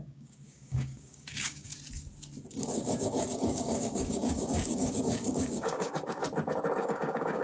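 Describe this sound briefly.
Small metal part of a 1930 Coca-Cola pencil sharpener being scraped clean of green residue with a metal pick: rapid scratching strokes in long runs.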